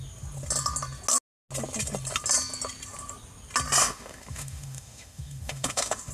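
Metal tongs clinking and scraping against a stainless steel bowl as they grab at live spiders, in a string of sharp clinks with the loudest about a second in.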